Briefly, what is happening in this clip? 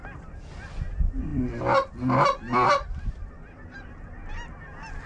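Canada goose honks.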